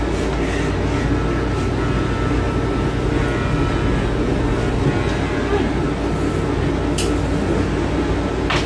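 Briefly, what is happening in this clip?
Electric hair clippers running with a steady buzz as they cut a small boy's short hair.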